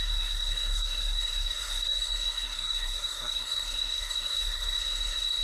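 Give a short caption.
Hypertherm HPR260XD plasma torch cutting metal plate: a loud, steady hiss with a piercing high whine, which starts suddenly as the arc fires and holds steady through the cut.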